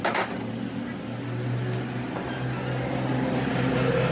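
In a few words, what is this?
lathe chuck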